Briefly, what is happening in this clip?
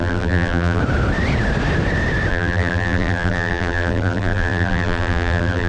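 Motorcycle riding at speed, heard from an onboard camera: heavy wind rush over the microphone with the engine running and a steady whine that wavers a little in pitch.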